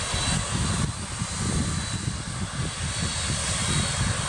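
Jet engines of a FedEx twin-engine jet freighter taxiing, a steady rush of turbine noise with a fluctuating low rumble.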